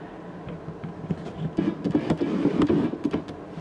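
A camera lens refocusing: a small motor whirring with irregular clicks and light handling knocks, busier from about two seconds in.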